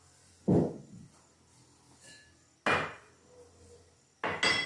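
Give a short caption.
Cast-iron rings of a wood-burning stove's hotplate being lifted off and set down.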